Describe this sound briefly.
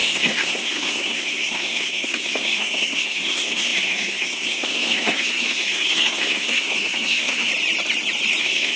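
Dense, continuous peeping chorus of a large flock of 15-day-old broiler chicks, thousands of high calls blending into one unbroken din.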